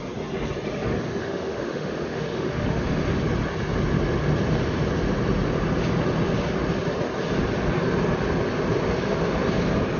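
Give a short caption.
Cab noise of a Toyota Land Cruiser 80 series (FZJ80) driving on a paved road: steady tyre rumble and wind rush through an open side window, with the inline-six engine running underneath.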